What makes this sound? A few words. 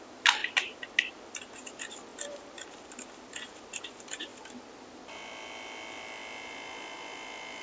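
tattoo machine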